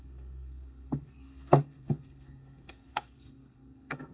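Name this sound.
grill grate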